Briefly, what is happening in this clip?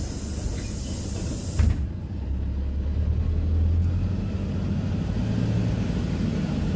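PAZ 320414 city bus heard from inside the cabin, its engine running with a low drone.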